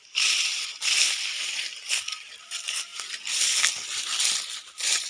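Tall grass rustling and swishing in repeated strokes as someone wades through it on foot.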